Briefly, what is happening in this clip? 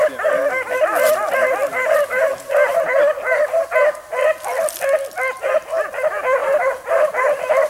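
A pack of rabbit-hunting dogs baying and yelping together in a continuous, overlapping chorus as they run a rabbit's trail.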